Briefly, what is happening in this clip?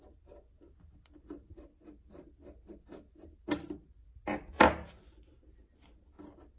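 A screwdriver working small screws out of a pencil sharpener's metal cutter housing.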